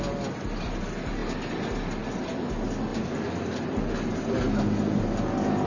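Street traffic noise, with a vehicle engine coming in as a steady hum about four and a half seconds in and growing louder.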